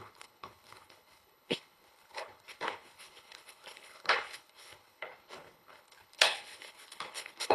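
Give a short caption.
Sheets of paper and board being slid, handled and rubbed flat by hand on a worktop: irregular swishes and rubbing, with a few sharp knocks scattered through.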